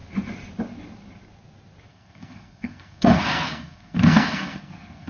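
A plastic toy washing machine scraped and turned on a wooden floor: two short, loud scrapes about a second apart, after a few light plastic clicks.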